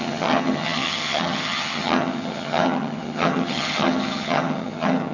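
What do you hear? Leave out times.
BR Standard Class 4 4-6-0 steam locomotive No. 75078 getting under way.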